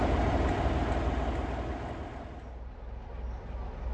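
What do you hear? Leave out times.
Class 47 diesel locomotive 47449 running.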